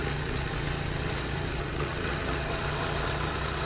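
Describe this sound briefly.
Small gas engine of a Huskee 22-ton log splitter running steadily, driving the hydraulic pump through a newly replaced engine-to-pump coupler.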